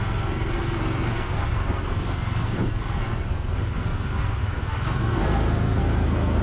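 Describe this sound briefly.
Honda Super Cub C125's 125 cc single-cylinder four-stroke engine running while the bike is ridden, with steady wind noise on the microphone.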